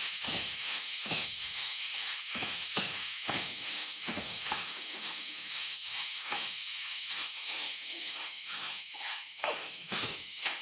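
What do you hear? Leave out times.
Whole crayfish and freshly added diced onion sizzling in hot oil in a pan, a steady loud hiss. They are being stirred.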